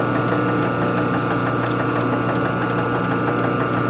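Steady electric machine hum, with a faint regular ticking over it.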